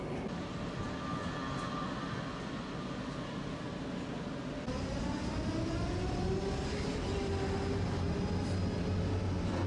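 Electric tram running on rails; about four and a half seconds in, its motor whine rises in pitch as it picks up speed, then holds steady.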